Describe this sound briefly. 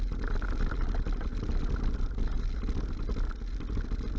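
Loud, continuous wind buffeting and rolling rumble on a bike-mounted camera's microphone as a mountain bike rides along a grassy trail.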